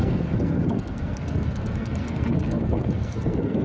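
Wind buffeting the microphone over a low rumble of street traffic and motorbikes. A fast, even ticking runs through the middle and stops shortly before the end.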